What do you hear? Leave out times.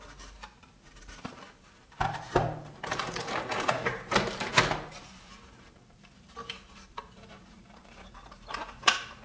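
Hard plastic toy parts and a plastic packaging tray being handled: scattered clicks and taps as pieces are picked up, fitted and set down.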